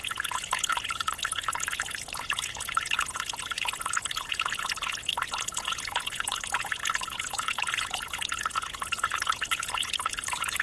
Shut-in Cascade, Belgrade, Missouri, USA - Shut-in Cascade
Recording of a small cascade in a shut-in tributary of the Black River
Missouri, United States of America